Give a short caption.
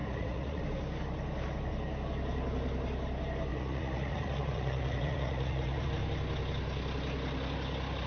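Mack truck's diesel engine idling steadily.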